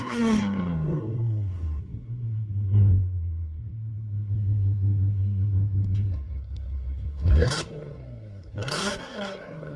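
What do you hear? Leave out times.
Volkswagen Golf R32 (Mk5) 3.2-litre VR6 idling steadily through an aftermarket stainless sport exhaust with cut-out bypass valves, heard at the twin tailpipes.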